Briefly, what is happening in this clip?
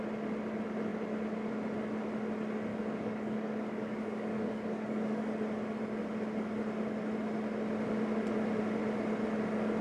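TIG welding arc on a steel socket from a Lincoln TIG 200.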